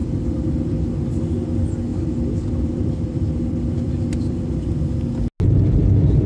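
Airliner engine noise heard inside the cabin: a steady hum with low rumble. About five and a half seconds in it cuts out for an instant and comes back louder and deeper.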